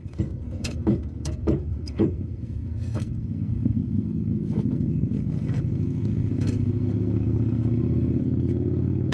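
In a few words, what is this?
angle grinder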